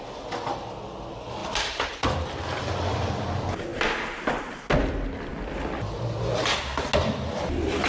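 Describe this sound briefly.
Skateboard wheels rolling on asphalt and concrete, broken by many sharp cracks of the board popping and slapping down on landings.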